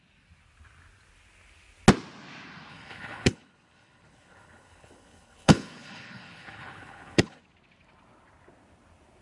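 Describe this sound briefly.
'Migraine' consumer fireworks cake firing single shots one after another. Each shot is a launch bang.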